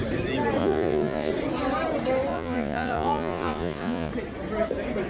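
Indistinct voices of several people talking at once: background chatter.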